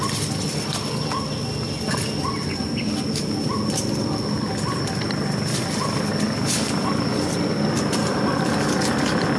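Outdoor ambience: a steady high-pitched insect drone, with faint short chirps repeating roughly once a second and a few scattered clicks.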